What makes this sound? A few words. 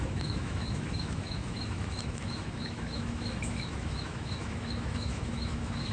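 cricket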